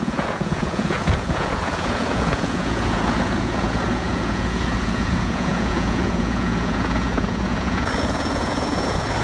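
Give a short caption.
Sikorsky S-64 Skycrane heavy-lift helicopter hovering low overhead with a cooling tower slung beneath it. Its rotor and turbines run loud and steady, with a thin high whine above the rotor noise.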